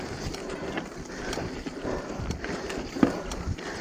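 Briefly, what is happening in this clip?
Mountain bike rolling down a rocky dirt singletrack: tyres crunching over stones and the bike rattling and knocking on the bumps.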